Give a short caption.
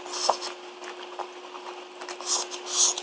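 Small dog eating from a bowl.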